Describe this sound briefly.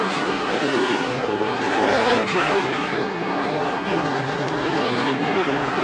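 Several Strictly Stock race cars running at speed on an oval track, their engine notes overlapping and rising and falling as they pass.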